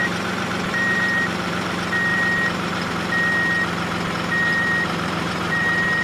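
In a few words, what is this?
reversing alarm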